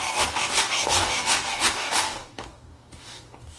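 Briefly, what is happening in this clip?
Chef's knife on a cutting board.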